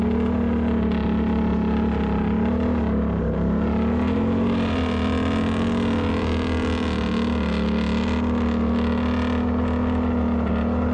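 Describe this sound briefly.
Can-Am ATV engine running steadily while riding, its pitch rising and dipping a little as the throttle changes.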